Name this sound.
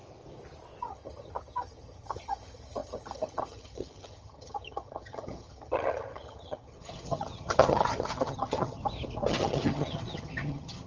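chicken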